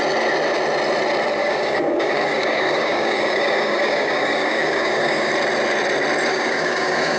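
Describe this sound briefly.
1:16-scale RC tanks (Tiger II 'King Tiger' models) driving over gravel: a steady grinding of small electric drive motors and gearboxes, with the tracks rasping on the gravel.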